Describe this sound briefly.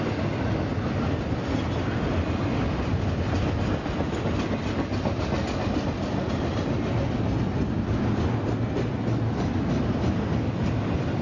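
Double-stack intermodal container cars of a freight train rolling past: a steady rumble of steel wheels on rail, with a fine running clickety-clack of the wheels.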